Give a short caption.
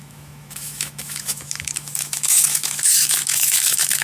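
A 2022 Donruss baseball card pack's foil wrapper being torn open and crinkled by hand.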